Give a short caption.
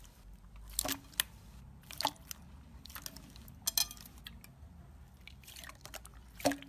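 Hands squishing a mass of clear, wet slime, giving scattered sharp pops and clicks over a low hum.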